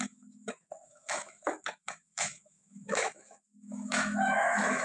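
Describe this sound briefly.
Small cardboard product box being handled and opened by hand: a string of short clicks, taps and rustles of card and flaps.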